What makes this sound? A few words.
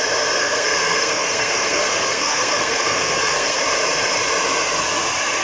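hair dryer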